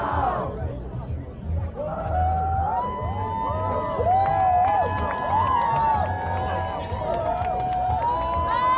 The Riverfront, BFI Southbank, London, United Kingdom - Extinction Rebellion easter 2019: Crowd reacts to arrests
Every now and again police squads about 10 strong move in to make arrests of those sitting down blocking the bridge. Individual demonstrators are read their rights and if they refuse to move carried off by their arms and legs. There is no big confrontation. It is as non-violent as can be given the circumstances. The crowd chants throughout the process. Each person is cheered and clapped as they are arrested and taken to the nearby police vans. I can only watch in admiration at their commitment and determination.